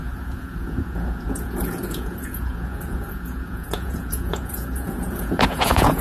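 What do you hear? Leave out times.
Water trickling and dripping through an Ice-O-Matic ice machine's drain fitting and clear plastic drain tube as the drain is flushed to check that it runs clear.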